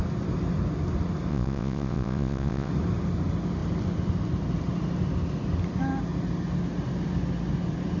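Muni Metro light-rail car running along its track, heard from inside the car: a steady rumble with a constant low hum.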